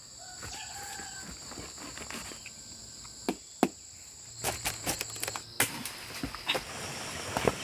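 Farmyard ambience: chickens clucking, over a steady high whine, with scattered sharp clicks and taps in the middle. The clucking grows stronger near the end.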